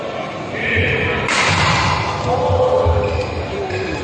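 Badminton doubles rally: rackets striking the shuttlecock and players' shoes thudding and landing on the court floor, with voices in the hall.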